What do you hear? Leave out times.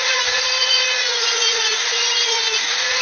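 Dremel rotary tool with a small cut-off disc cutting through cured polyester fiberglass laminate.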